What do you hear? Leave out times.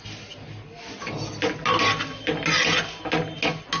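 Metal ladle scraping and clinking against the inside of a pressure cooker pot while scooping and stirring thick chana matar curry. The clinks are irregular.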